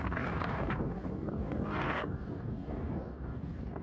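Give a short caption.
Heavy wind buffeting the microphone over the steady drone of a small propeller airplane flying past.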